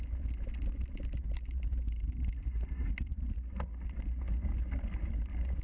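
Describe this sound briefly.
Cyclocross bike ridden fast over a muddy grass track, heard from a camera on the rider: a steady, heavy rumble of wind on the microphone with tyre noise, and frequent knocks and rattles as the bike hits bumps.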